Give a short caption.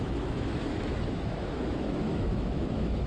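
Steady rush of churning water below a concrete dam wall, with wind buffeting the microphone.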